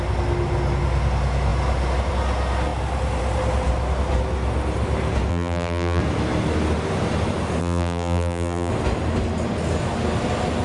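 Yufuin no Mori diesel multiple unit pulling out of the platform and rolling past. Its diesel engines hum low and steady for about the first half. Then the sound turns to the rumble and clatter of the cars going by on the rails.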